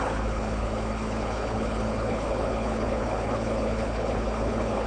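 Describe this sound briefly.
Triumph Explorer motorcycle's three-cylinder engine running at a steady, unchanging speed while cruising, under a constant rush of wind and road noise.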